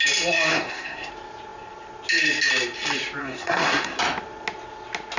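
Loose metal parts and tools clinking and clattering as they are picked up and set down on a tabletop. The clatter comes in three bursts, followed by a few sharp single clicks near the end.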